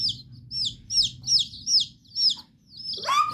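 Baby chicks peeping loudly: a regular run of sharp, falling peeps, about three a second. Near the end the calls thicken into a denser chatter, with one longer falling cry and a single knock.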